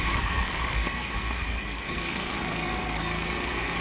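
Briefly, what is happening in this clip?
Racing kart engine heard onboard, its pitch rising as the kart accelerates and falling as it slows for corners.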